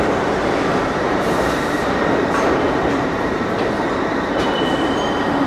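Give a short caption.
A New York City subway train of Bombardier R62A cars pulls into the station, its steel wheels rumbling and clicking over the rails.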